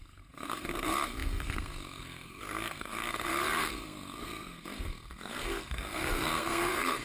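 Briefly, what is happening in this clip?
Pit bike's Daytona T-Rex 150 single-cylinder four-stroke engine under hard riding, revs rising and falling through the gears, with wind noise on the helmet microphone.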